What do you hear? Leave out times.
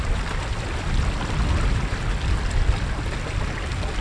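Wind rumbling and buffeting on the microphone, with a small moorland stream trickling underneath.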